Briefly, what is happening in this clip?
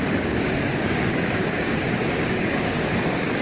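Mountain river rushing over boulders in small cascades: a steady, even rush of water.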